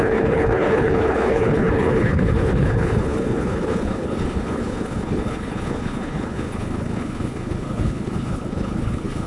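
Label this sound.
vehicle engine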